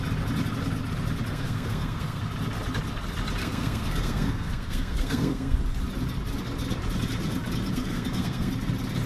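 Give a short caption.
First-generation Chevrolet Camaro convertible's engine running with a loud, steady low rumble.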